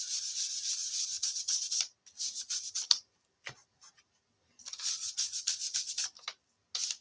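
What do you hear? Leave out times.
Ink blending brush rubbed over cardstock: bursts of quick, scratchy back-and-forth strokes alternate with longer stretches of continuous rubbing, with short pauses between passes.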